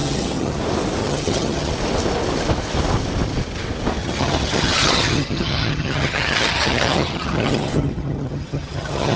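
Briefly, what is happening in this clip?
Wind buffeting the microphone: a steady, loud rumbling rush with brief hissing surges a few times.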